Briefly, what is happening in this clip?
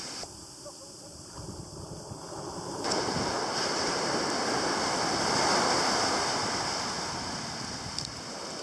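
Ocean surf breaking and washing up a sandy beach, swelling and ebbing, with wind buffeting the microphone.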